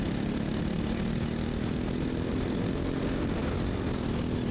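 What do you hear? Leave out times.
Racing kart engine running hard under the seat.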